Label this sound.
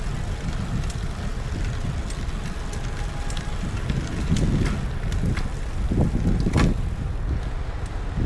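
wind noise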